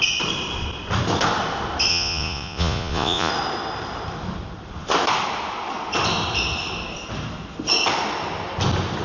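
Squash rally: the ball smacks off rackets and the court walls about once a second, echoing in the court. Between the hits come short high squeaks of the players' shoes on the wooden floor.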